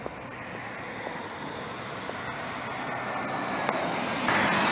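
City bus approaching and passing close by, its engine and tyre noise building steadily, with a loud rush of tyre and air noise as it goes by near the end.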